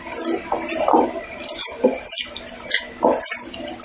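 A hand kneading raw ground beef burger mixture in a plastic bowl, making faint, irregular soft wet sounds as the meat is squeezed and turned.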